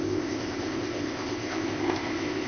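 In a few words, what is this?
engine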